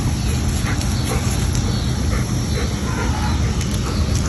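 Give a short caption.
Basset hound sniffing around the base of a pole in the grass, over a steady low rumble.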